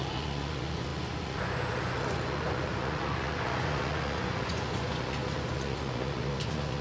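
Street traffic: a steady low engine rumble, with road noise swelling about one and a half seconds in and staying up.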